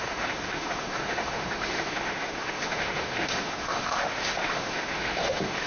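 Chicken curry base of chicken pieces, onion, tomato and green chilli cooking in oil in a metal pot, with a steady low sizzling bubble. A few sharp clicks come through, two around three and a half seconds in and one at the end.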